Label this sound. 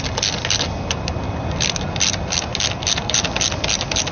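ratchet wrench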